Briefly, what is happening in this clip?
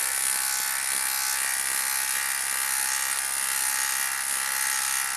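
Makita 12-volt brushless impact driver hammering steadily under heavy load as it drives a 6-inch, half-inch lag screw into a log round.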